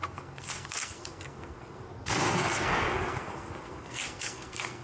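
A single shotgun blast about two and a half seconds in, the loudest sound by far, ringing off over about a second and a half. It is preceded by a few sharp handling clicks and followed by clicks of the pump-action slide being worked.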